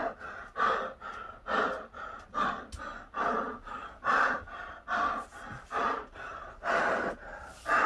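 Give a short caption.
A man's hard, quick breathing during strength exercise.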